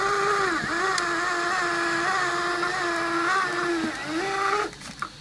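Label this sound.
camera motor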